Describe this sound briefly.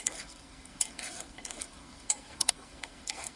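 Metal spoon clinking and scraping against an aluminium cooking pot.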